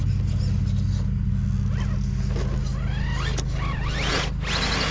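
RC rock crawler's Hobbywing Fusion SE 1800 brushless motor whining as the truck crawls, its pitch rising and falling with the throttle from about two seconds in, over a steady low hum.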